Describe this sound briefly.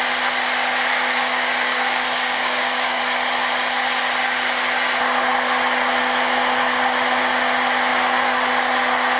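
Okuma GENOS M560-V vertical machining centre with its 15,000 rpm spindle, a small end mill making a zero-stock finishing pass over S7 tool steel hardened to 56 HRC. A steady hum with a whine above it under a constant hiss.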